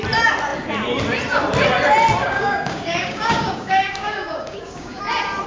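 Many children's and adults' voices talking and calling out at once in a school gym, no words clear. A basketball bounces on the gym floor now and then.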